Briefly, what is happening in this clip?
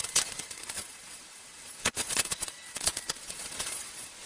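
Air rifle pellet shots at a paper target.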